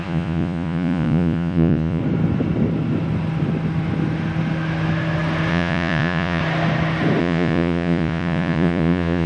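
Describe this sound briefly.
Airbus A220 airliner's geared turbofan engines during touchdown and the landing roll, a steady low hum under gusty wind buffeting on the microphone.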